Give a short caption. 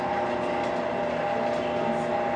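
Burnout kiln's lift running steadily while lowering its floor, which carries glowing ceramic shell molds: an even machine drone with a hum of several tones.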